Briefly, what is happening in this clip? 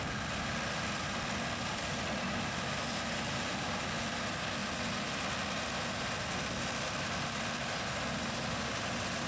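John Deere 2120 diesel tractor running steadily under load while driving a Massey Ferguson Sunshine 585 trailing combine harvester through its PTO. The tractor's engine drone is mixed with the constant whir of the combine's threshing machinery as it harvests wheat.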